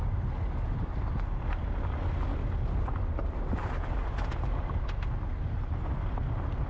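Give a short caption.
Car driving along a lane: a steady low rumble of engine and road noise with wind on the microphone.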